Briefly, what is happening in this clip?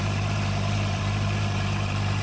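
Zetor 5011 tractor's three-cylinder diesel engine running steadily with a deep, even hum, heard from the cab.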